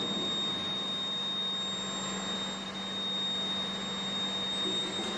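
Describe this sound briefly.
Induction melting furnace and horizontal continuous casting machine running: a steady machine hum with a constant high-pitched whine over it.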